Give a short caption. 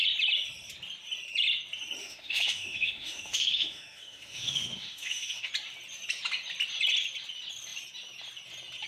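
A flock of budgerigars chirping and chattering without pause while feeding together at a food bowl.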